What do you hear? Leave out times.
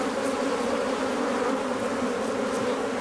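Honeybees buzzing around an opened hive box, a steady hum that grows gradually louder as the colony is disturbed by frames being lifted out.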